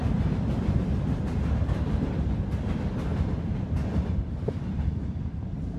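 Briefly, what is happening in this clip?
The tail of a freight train of open gondola wagons rolling past, a steady rumble with the wheels clacking over the rail joints.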